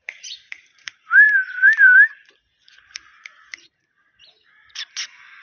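A rose-ringed parakeet's short chirps and clicks, broken about half a second in by a loud, pure whistle that rises and falls twice over about a second. Near the end comes a harsher, noisier call.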